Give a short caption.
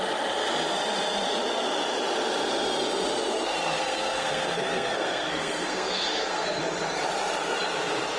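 Radio-controlled model vehicles running: a steady mechanical noise, with a faint whine that rises and falls a few times.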